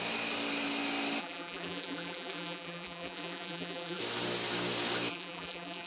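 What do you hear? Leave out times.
Bench buffer motor running a brass wire wheel at speed while a brass compressor check-valve fitting is held to it, the wires scraping over the metal. A steady motor hum sits under a bright, loud hiss that rises and falls as the part is pressed on and turned.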